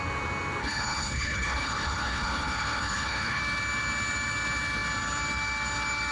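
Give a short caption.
A small electric motor whining steadily.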